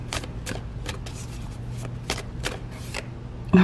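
Tarot deck being shuffled by hand: a run of quick, irregular card flicks that stops a little after three seconds in. A woman starts speaking just before the end.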